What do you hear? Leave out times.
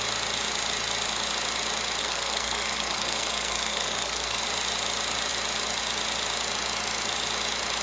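16mm film projector running: a steady motor hum with the even clatter of the film mechanism, unchanging throughout.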